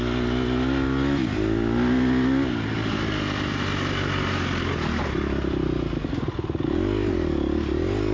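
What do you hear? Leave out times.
A 2022 Gas Gas EX250F's single-cylinder four-stroke engine being ridden hard, its pitch rising and falling over and over as the throttle is worked.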